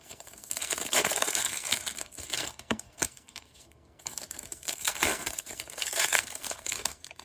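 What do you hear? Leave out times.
Foil Panini Prizm football card packs being torn open and crinkled by hand, in about four bursts of crackling with short quieter gaps between.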